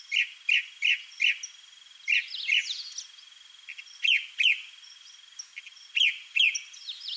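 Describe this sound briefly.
Wild birds chirping in short, rapid series of high notes, several bouts following one another with short gaps, over a thin steady high tone.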